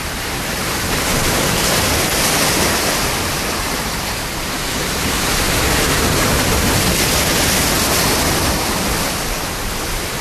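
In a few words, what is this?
ocean waves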